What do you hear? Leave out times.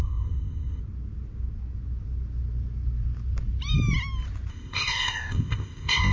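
Stray cat meowing repeatedly.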